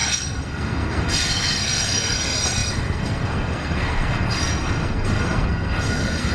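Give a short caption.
A freight train's autorack and double-stack container cars roll past on the rails with a steady rumble and clatter of wheels.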